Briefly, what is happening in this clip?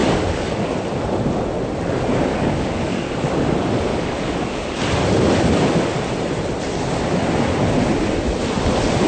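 Ocean waves breaking and washing in.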